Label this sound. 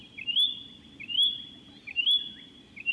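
bird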